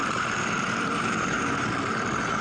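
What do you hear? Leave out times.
Railway locomotive turntable turning under power, its drive and running gear making a steady mechanical drone with a thin whine on top.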